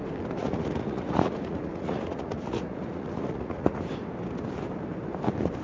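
Footsteps crunching in snow: a few irregular crunches over a steady background hiss.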